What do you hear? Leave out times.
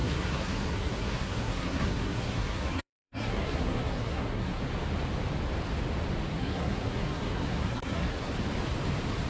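Rushing whitewater.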